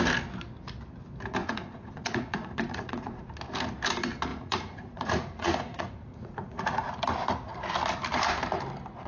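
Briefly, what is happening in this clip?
Clicks and clatter of hard plastic as a JVC C-P6U II manual VHS-C cassette adapter is handled and a VHS-C tape is pressed into it. The sharp clicks come in irregular clusters with short quiet gaps between them.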